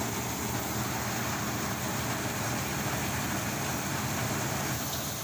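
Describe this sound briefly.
Tractor-driven grain thresher running steadily under load: the tractor engine and the spinning threshing drum make a constant, loud mechanical din.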